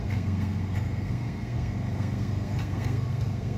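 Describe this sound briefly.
Electric hair clippers running with a steady low buzz as they cut up the side of a boy's head.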